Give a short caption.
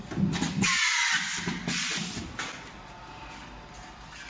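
Tube-film form-fill-seal pouch packing machine running.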